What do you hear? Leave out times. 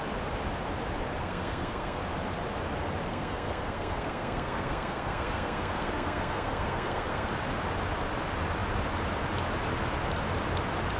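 Steady rushing noise of a flooded river running high and fast.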